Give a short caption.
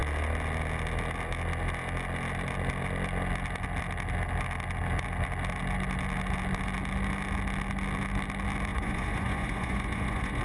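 Quad bike engine running under way.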